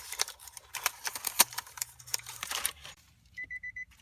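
Crackling rustle of a plastic shopping bag and a small cardboard box being handled, then a Nissan car's door-open warning chime beeping twice, about a second apart.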